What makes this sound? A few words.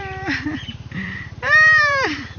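monkey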